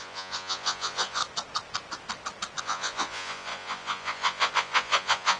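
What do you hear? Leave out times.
Barbed felting needle stabbing wool into a felted wool ball.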